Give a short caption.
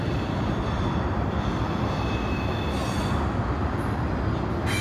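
CSX freight train cars rolling steadily past in a continuous rumble of wheels on rails. Faint high wheel squeals come and go.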